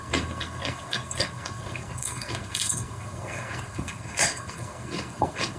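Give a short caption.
Close-up chewing of a crunchy nori-wrapped veggie sushi hand roll.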